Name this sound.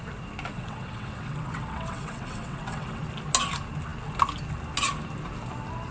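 spatula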